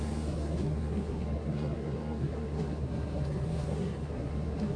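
Steady low hum of room background noise, with faint soft rustles of chiffon saree fabric being handled a few times.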